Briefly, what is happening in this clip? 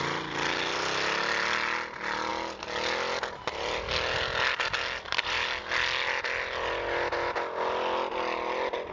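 V8 engine of a swapped off-road 4x4 revving hard.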